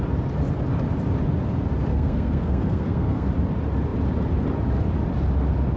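Escalator running: a steady low mechanical rumble, with a couple of faint clicks about half a second in.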